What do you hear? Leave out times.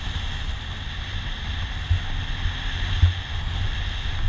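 BMW R1200GS Adventure's boxer-twin engine running as the bike rides along, under heavy wind buffeting on the camera microphone.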